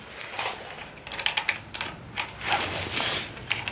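Clusters of light metal clicks from a socket wrench as a brake caliper mounting bolt is turned in by hand, most of them in the middle and near the end.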